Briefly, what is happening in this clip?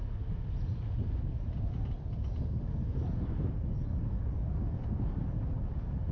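Wind rushing over an action camera's microphone while riding an e-bike along asphalt, with tyre noise underneath.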